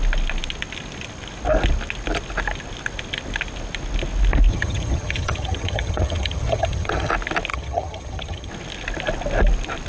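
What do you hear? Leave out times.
Underwater sound of a crab picking at fish bait on a camera rig: irregular clicks and knocks against the rig, with low surges of sea swell.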